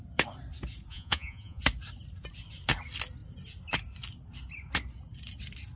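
A series of sharp knocks or taps, unevenly spaced at roughly one a second, with faint bird chirps in the background.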